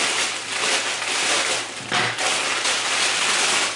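Clear plastic packaging crinkling and rustling as it is handled, a continuous crackly noise with a louder crinkle a little past halfway.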